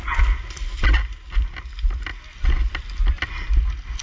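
Footsteps swishing and crunching through tall dry grass at a walking pace, with wind buffeting the microphone in low rumbles.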